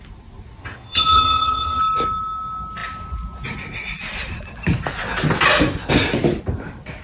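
A single bright bell ding about half a second in, ringing out and fading over about two seconds. A few short rustling and knocking noises follow near the end.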